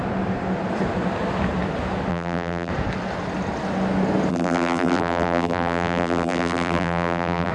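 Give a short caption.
Road traffic running steadily with a low drone.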